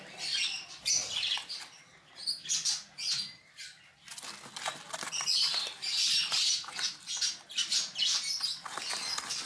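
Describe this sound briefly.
Budgerigars chattering and chirping busily, with repeated wing flapping and rustling.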